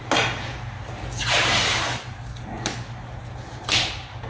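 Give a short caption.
Irregular knocks, clicks and short scrapes, dozens of them, from hands working at the underside of a wall-mounted split air conditioner's indoor unit, handling its plastic casing and the piping behind it.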